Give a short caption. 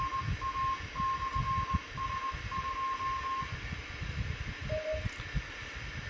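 Kenwood TMV-71A 2 m/70 cm transceiver's speaker playing a received signal over steady hiss and rumble.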